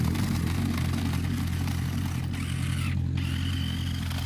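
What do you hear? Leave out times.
Toy RC rock crawler's electric motor and gearbox whirring steadily as its wheels spin and throw sand.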